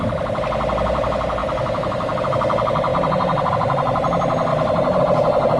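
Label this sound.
ambulance siren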